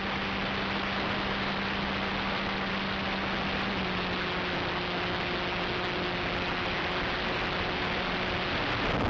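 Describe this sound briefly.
Motor and propeller of a radio-controlled flying wing in flight, heard from a camera on board.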